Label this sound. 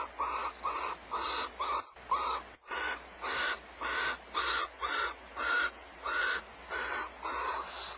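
barn owl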